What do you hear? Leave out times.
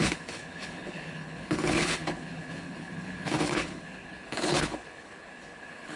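Kitchen knife chopping red onion into rough pieces on a plastic cutting board.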